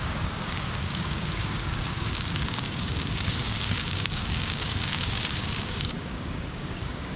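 Strips of fajita meat sizzling in oil in a griddle pan on a portable camp stove. The sizzle grows louder and brighter, drops abruptly about five and a half seconds in, and then continues more quietly.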